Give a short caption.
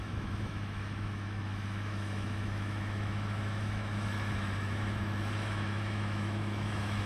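New Holland T7040 tractor's six-cylinder diesel engine running steadily under load while pulling a plough.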